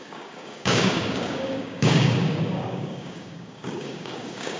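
A volleyball being hit by players during a rally: two sharp smacks about a second apart, then a softer one nearly two seconds later, each ringing on in the gymnasium's echo.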